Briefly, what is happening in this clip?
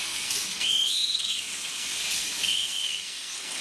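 Machines making steel rebar couplers running together, a steady noisy clatter and hiss with scattered clicks.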